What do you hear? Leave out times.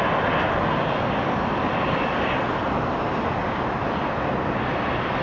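Jet engines of a Boeing 737-700 airliner running with a steady, even noise that holds at much the same level throughout.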